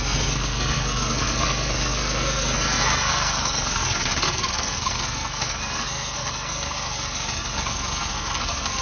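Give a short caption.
Harbor Freight Predator 212cc single-cylinder four-stroke engine running steadily, driving a generator, heard inside the car's cabin where it is mounted.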